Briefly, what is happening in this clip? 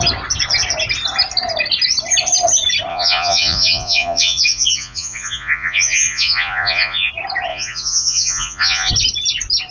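Wild birds chirping and twittering continuously.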